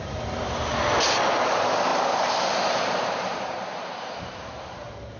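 Scania long-haul truck on the move, heard from inside the cab: a low engine hum under road and tyre noise. A broad rushing noise swells about half a second in and fades away over the next few seconds.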